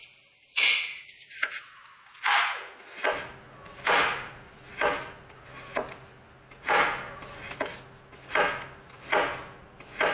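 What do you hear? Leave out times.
A cleaver slicing a white radish into thin rounds on a wooden cutting board.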